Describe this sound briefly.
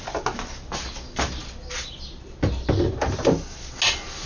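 Irregular knocks, clicks and scraping as a benchtop drill press is shifted and set in place on a pull-out shelf in a wooden cabinet.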